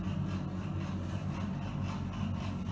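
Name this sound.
hum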